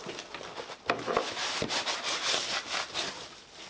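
Cardboard packaging being handled: a white insert sliding and scraping out of a cardboard box, with a few light knocks about a second in.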